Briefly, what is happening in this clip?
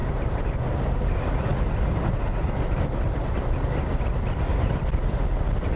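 Yamaha MT-07's parallel-twin engine running at a steady cruising speed, mixed with wind and road noise over the microphone.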